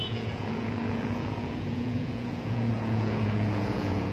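An engine droning steadily with a low hum, growing louder about three seconds in.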